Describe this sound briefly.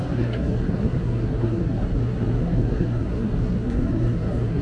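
Steady low rumble and hum of a large store's background noise, unchanging throughout.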